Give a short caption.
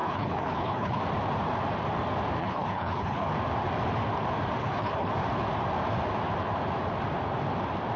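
Passenger train running at speed over a steel truss bridge: a loud, steady rush of wheels on rails mixed with wind blowing across the microphone held out of the open window.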